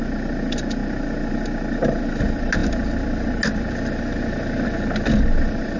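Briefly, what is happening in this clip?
Mitsubishi Delica's 2.8-litre turbo-diesel engine running, heard from inside the cab while driving a rough track.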